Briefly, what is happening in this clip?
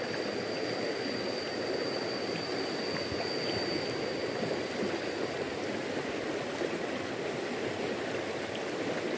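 Fast-flowing river current rushing steadily.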